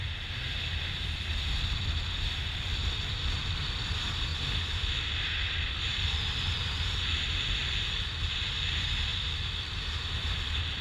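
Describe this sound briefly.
Wind rushing over a helmet-mounted camera's microphone during a parachute descent under an open canopy: a steady deep buffeting with a thin high whistle.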